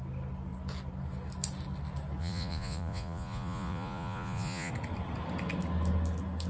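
Light clicks and scrapes of a small plastic bottle being handled and its cap worked, with one sharp click about one and a half seconds in.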